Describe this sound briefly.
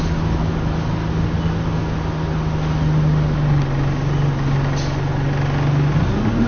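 Alexander Dennis Enviro200 bus heard from inside the passenger saloon while driving.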